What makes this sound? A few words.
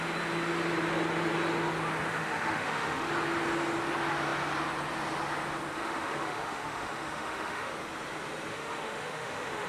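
jet airliner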